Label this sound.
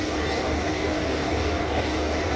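freight train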